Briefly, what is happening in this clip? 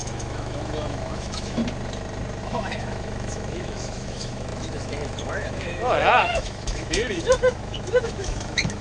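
Charter fishing boat's engine running steadily, a low even hum, with a few short sharp clicks.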